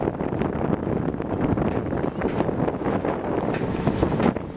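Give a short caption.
Wind rushing over the microphone on a moving ferry's open deck, with the low rumble of the ship underneath.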